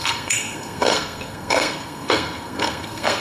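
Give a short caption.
Metal chopsticks clicking and scraping against metal trays and a ceramic bowl in scattered sharp taps, with close-up chewing of food between them.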